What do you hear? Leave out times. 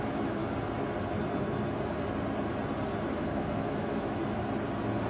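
Steady, even background noise with a low hum and no speech: room and equipment noise.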